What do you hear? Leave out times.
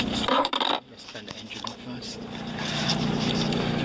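Hands handling plastic dashboard trim and a tissue in a car's lower dash compartment.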